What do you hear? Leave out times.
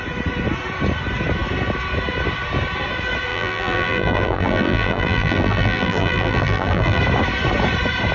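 Emergency vehicle siren sounding steadily.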